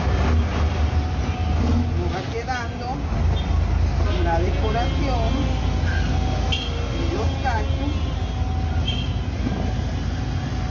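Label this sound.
traffic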